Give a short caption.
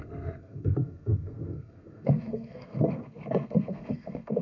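Kayak being paddled through choppy water.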